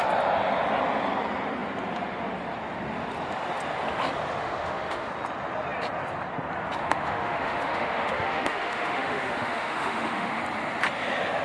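Steady outdoor rumble of distant engine noise, loudest at the start and easing off a little.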